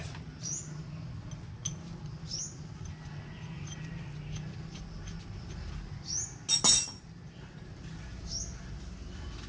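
Metal hand tools clinking at a dirt bike's front wheel hub and axle, the loudest a sharp double metallic clink about seven seconds in. A few short high rising chirps sound every couple of seconds over a low steady hum.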